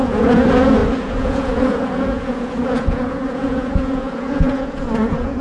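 Steady buzzing hum of a crowded honeybee colony over the open frames of a hive, with a few soft low knocks in the second half.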